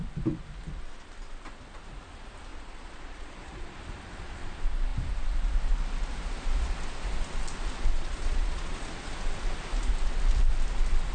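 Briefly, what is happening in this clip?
Steady outdoor rushing hiss, rain-like, with scattered light ticks.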